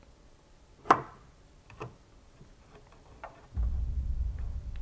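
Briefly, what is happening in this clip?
Light plastic clicks and handling.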